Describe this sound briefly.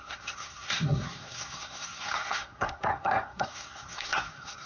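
A metal spoon spreading ghee over a roti on a stainless steel plate.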